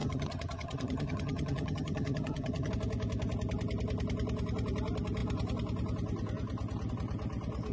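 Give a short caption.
Motorboat engine running steadily close by, a fast even pulse with a low hum.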